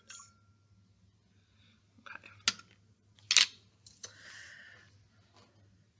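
Glass clinking twice as a small glass beaker is tipped over a larger one, then a brief soft trickle of liquid as the wash water is decanted off the silver crystals.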